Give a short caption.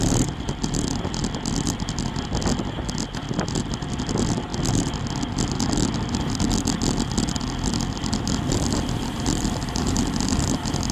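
Steady wind rush over a bike-mounted camera's microphone at about 27 mph, with constant road-vibration rattle and clatter from the road bike and camera mount.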